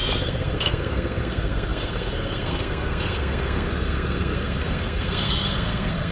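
Road traffic noise at a busy junction: a steady low rumble of passing vehicles, with a faint high tone about half a second in and again near the end.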